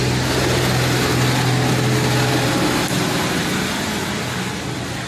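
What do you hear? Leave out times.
A motor vehicle passing by.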